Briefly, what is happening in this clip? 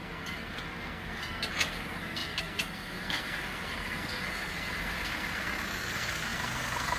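Level-crossing warning bell ringing steadily while a diesel railcar approaches and rolls over the crossing.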